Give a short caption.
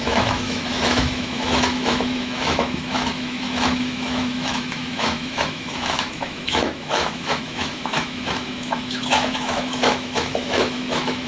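Close-miked eating sounds from jelly domes filled with small beads.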